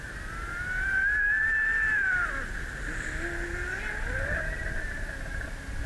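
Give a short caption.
Model speedboat's motor whining steadily.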